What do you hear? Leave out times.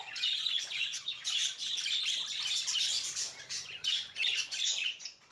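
Budgerigars chattering: a continuous, dense stream of warbles, chirps and squawks.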